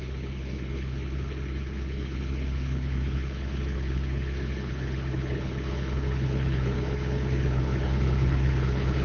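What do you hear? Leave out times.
Diesel engine of a compact earthmoving machine running steadily under work.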